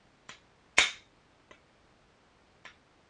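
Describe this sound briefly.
Flintknapping.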